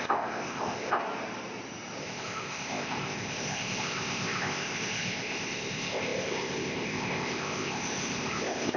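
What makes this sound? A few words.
welding positioner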